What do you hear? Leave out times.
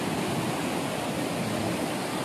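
Fast-flowing muddy river water rushing and churning along an earth bank: a steady, loud rush.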